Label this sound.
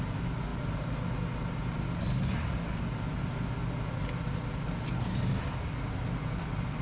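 pressure washer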